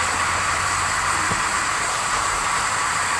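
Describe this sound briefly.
Miniature live-steam beam engine running off its small boiler: a steady hiss of steam, with stretches of quick rhythmic puffing from the engine's exhaust that come and go.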